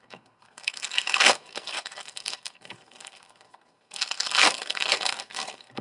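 Trading-card pack wrappers crinkling and tearing as packs are handled and ripped open, in two loud bursts, about a second in and again after about four seconds, with smaller crackles between.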